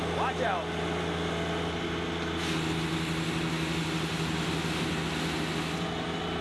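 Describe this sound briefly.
John Deere 1025R compact tractor's three-cylinder diesel running steadily under load while pulling a Sweep-All PSP sweeper over pavement.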